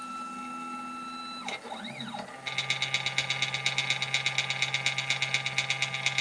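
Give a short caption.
Stepper motor of a Sainsmart 3018 PROVer desktop CNC running a Z-axis touch-plate probe cycle.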